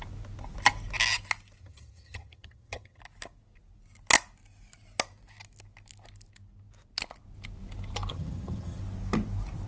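A roll of clear sticky tape being handled and picked at with fingernails over a paper-wrapped gift box: scattered sharp clicks and ticks, the loudest about four seconds in. Wrapping paper rustles near the start and again near the end.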